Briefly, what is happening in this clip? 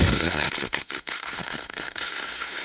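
MIG welder plug-welding a nut strip to a steel truck frame.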